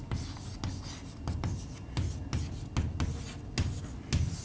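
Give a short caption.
Chalk writing on a chalkboard: faint, quick taps and scratches of the chalk strokes as a line of words is written out.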